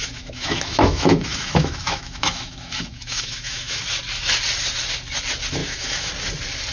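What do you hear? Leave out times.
Disposable plastic gloves crinkling and rubbing as hands massage seasoning into raw pork tenderloins.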